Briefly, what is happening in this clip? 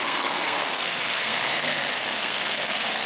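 Engines of several demolition derby cars running loud together in a steady, dense din.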